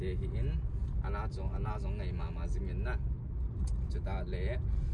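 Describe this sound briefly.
Steady low road and engine rumble inside a moving car's cabin, with a man talking over it throughout.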